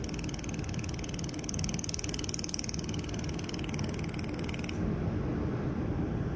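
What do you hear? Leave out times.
Pulsed YAG laser welder firing on a rotating pipe.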